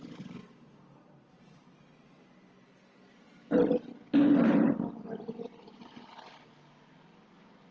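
Two loud, rough bursts of a person's voice close to the microphone about four seconds in: a short one, then a longer one half a second later that trails off.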